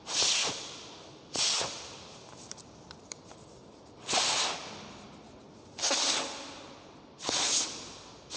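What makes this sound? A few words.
blowing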